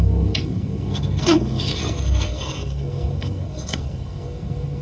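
Plastic LEGO-style big-figure being handled by hand: soft rubbing with a few light plastic clicks, one sharper click about one and a half seconds in, over a faint steady low hum.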